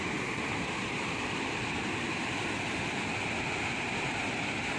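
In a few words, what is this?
waterfall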